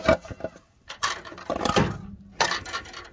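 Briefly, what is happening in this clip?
A rusty pressed-steel rocker cover being lifted off a Ford 2.3 V6 and handled. It gives metallic clunks and scrapes in about four bursts.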